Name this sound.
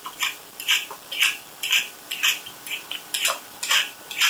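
scissors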